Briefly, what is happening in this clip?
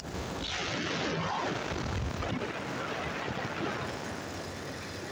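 Wind rushing over the microphone while riding a small motorcycle, with the bike's running mixed into the noise.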